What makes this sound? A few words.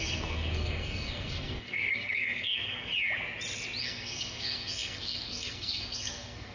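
bird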